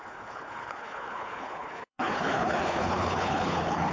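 A road vehicle passing, its tyre and engine noise building over about two seconds. The sound drops out completely for a split second, then comes back louder and steadier with a low engine hum, easing a little near the end.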